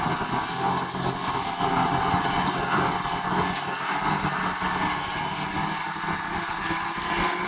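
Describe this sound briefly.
Steady running noise of a vehicle in motion: continuous road and engine noise with a low hum.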